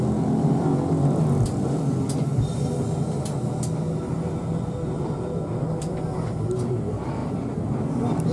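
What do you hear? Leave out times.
Cabin noise inside a Hino RK8 coach under way at low speed: the diesel engine runs steadily under a road rumble.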